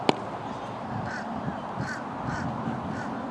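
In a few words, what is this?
catcher's mitt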